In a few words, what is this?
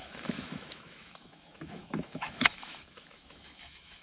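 fishing reel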